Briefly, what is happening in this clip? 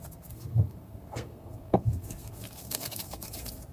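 Hands squeezing and stretching slime, making irregular soft clicks and small pops, a few of them louder.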